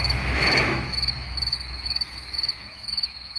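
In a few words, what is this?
cricket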